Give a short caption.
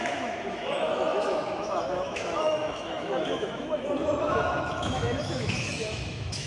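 Basketball game play: a ball bouncing on a hardwood gym floor, with players' voices calling out, echoing in a large hall.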